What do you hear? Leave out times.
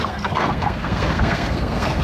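Water rushing and splashing along the wooden hull of a 12-foot Whitehall sailing skiff under way, with irregular short slaps and wind on the microphone.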